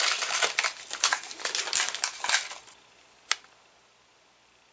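Paper and plastic snack packaging crinkling and rustling as it is handled, for about three seconds, then one sharp click.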